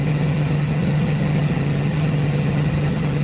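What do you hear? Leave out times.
Van's RV single-engine light aircraft's piston engine and propeller, a loud steady drone at an unchanging pitch, heard from inside the cockpit.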